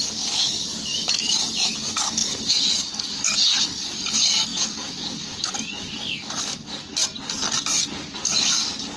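A spatula scraping and turning chopped green chillies, peanuts and dal in a kadhai, with repeated scrapes and clinks against the pan over a steady sizzle of hot oil.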